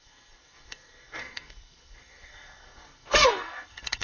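A person's voice: soft breathy sounds and a few light clicks, then a loud, short cry with falling pitch about three and a half seconds in.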